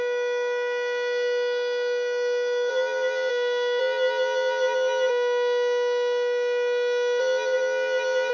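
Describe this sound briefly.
ASC T-121 outdoor warning siren sounding its steady alert signal: one loud, unbroken tone at a fixed pitch, swelling and dipping gently in loudness.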